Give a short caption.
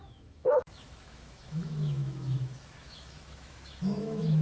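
A run of animal calls.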